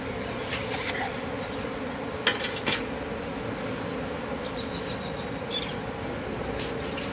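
Many honey bees buzzing in a steady hum, a colony still unsettled just after its comb was cut out and moved into a new box. A few brief clicks sound over the buzzing.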